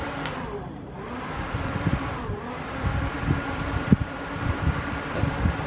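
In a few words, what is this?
electric fan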